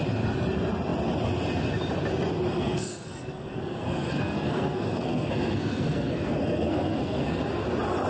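Double-stack intermodal container cars of a freight train rolling past on jointed rail, a steady rumble and clatter of wheels on the track that dips briefly about three seconds in.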